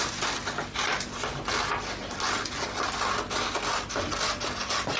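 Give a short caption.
Sheets of paper being handled and shuffled by hand: irregular rustles and light taps.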